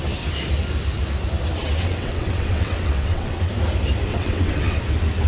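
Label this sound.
freight train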